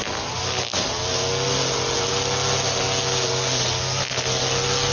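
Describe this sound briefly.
Gas-powered string trimmer running as it cuts grass, its engine speed rising and falling again and again, with a few short sharp clicks.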